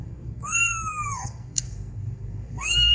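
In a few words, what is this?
kitten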